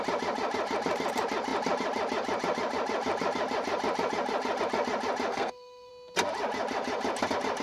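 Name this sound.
diesel engine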